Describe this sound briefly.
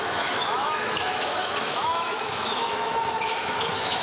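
Basketball game in a large gym: a ball bouncing on the hardwood floor, short high sneaker squeaks, and voices echoing around the hall.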